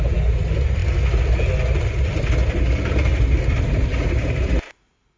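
Steady driving noise from inside a car's cabin on a wet, waterlogged road: a loud low rumble of engine and tyres on water. It cuts off suddenly about five seconds in.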